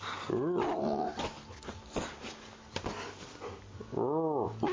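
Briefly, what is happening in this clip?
Alaskan malamute "talking".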